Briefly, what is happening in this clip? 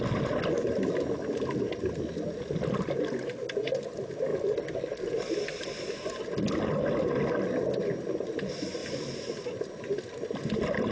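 Scuba diver breathing through a regulator underwater.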